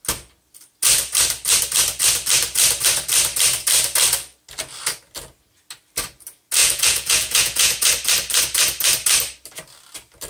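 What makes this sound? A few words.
typewriter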